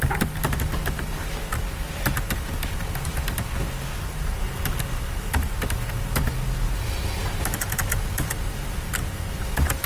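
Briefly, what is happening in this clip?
Computer keyboard keystrokes: scattered, irregular key clicks as a command is typed.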